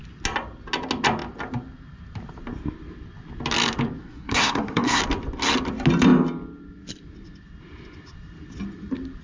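Ratchet wrench with a 10 mm socket clicking as it loosens the clean-out panel bolts on a wood chipper's housing: a few quick clicks, then several longer runs of ratcheting, with a metallic clunk a little after six seconds in.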